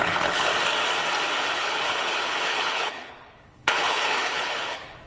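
A steady hiss-like rush of noise that cuts off abruptly about three seconds in. It returns with a sharp click a moment later and dies away about five seconds in.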